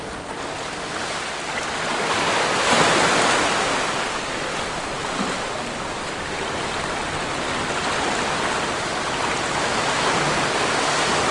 Soundscapes > Nature
Beach Cave XY ST
Tascam dr-100mkiii Rhode XY stereo mic
ocean, sea, beach